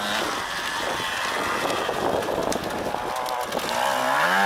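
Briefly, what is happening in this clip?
Enduro dirt bikes riding past one after another, their engines revving up and down as they work through the course.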